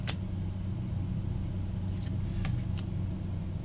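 Tarot cards being handled and turned over on a cloth-covered table: one sharp card click about a third of a second in, and a few softer clicks near the end, over a steady low hum.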